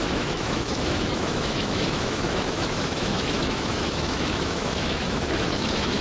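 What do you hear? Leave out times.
Petrol engine of a Texas Pro Trim 600 wheeled string trimmer running steadily as its nylon cutting line tears through tall, dense weeds and grass.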